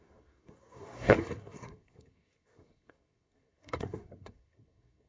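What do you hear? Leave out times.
Handling noise from a SharkBite push-to-connect fitting and PEX plastic pipe held in the hands: irregular rubbing, rustling and light knocks.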